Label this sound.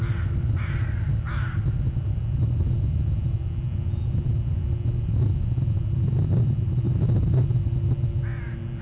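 crow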